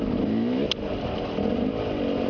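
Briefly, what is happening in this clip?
Dirt bike engine running under a rider, revving up and falling back again and again as the throttle opens and closes.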